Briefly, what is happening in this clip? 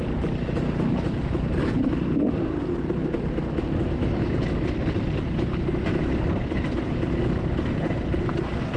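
KTM 300 XC two-stroke dirt bike engine running at low revs on a trail ride, heard close up from a camera on the bike.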